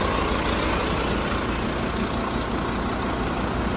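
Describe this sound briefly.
Fire engine idling steadily.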